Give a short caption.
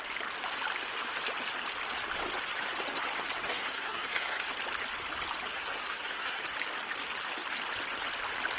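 Floodwater pouring steadily over a shallow bank into a pool.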